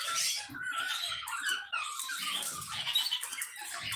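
Small cage birds twittering, a continuous run of rapid high chirps and warbling notes.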